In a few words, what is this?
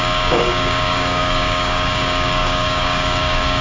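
mains hum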